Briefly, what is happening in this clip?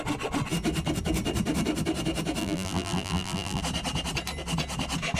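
Hand rasp scraping the wooden handle of a hand saw in quick back-and-forth strokes, shaping the wood.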